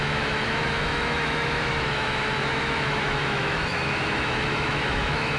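A drone's electric motors and propellers in flight, heard through the camera mounted on the drone: a loud, steady buzzing whine whose pitch drifts slightly as the motor speed changes.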